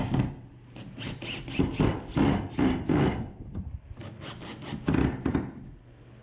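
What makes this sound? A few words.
circular saw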